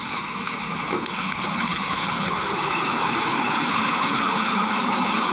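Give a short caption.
Steady whir of the International Space Station's cabin ventilation fans and equipment, gradually growing louder.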